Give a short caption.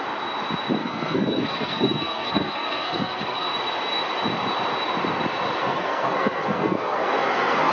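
Boeing 767-300 freighter's twin GE CF6-80C2 turbofan engines running as the jet lines up on the runway: a steady high whine over a broad rush.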